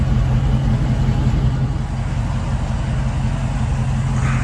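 Dodge Charger Scat Pack's 392 Hemi 6.4-litre V8 idling steadily, a low even hum.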